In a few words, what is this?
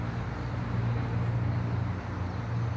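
vehicle engine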